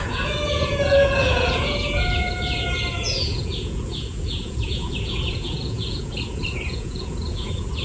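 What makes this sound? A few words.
rooster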